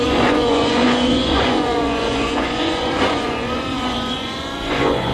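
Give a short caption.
Nitro glow-engine radio-controlled helicopter flying aerobatics: the engine and rotor buzz, and the pitch keeps rising and falling as it manoeuvres.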